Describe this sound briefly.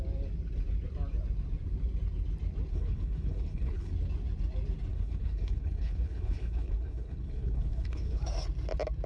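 Steady low rumble of wind buffeting an action-camera microphone.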